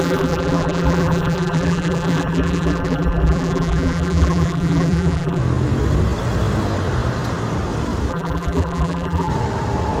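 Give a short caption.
Motor vehicle engine running steadily at low speed with road and wind noise on a dirt road.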